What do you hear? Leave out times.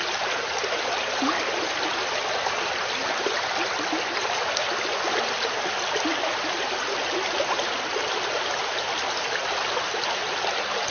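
Steady babbling of running water, like a small stream.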